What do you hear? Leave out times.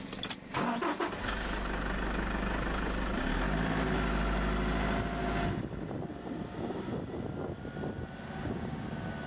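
Car engine idling steadily.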